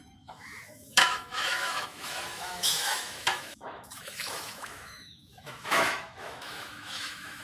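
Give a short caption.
Long metal ladle scraping and clinking against a metal wok as sugar and water are stirred into syrup, over a steady hiss of the heating, bubbling syrup.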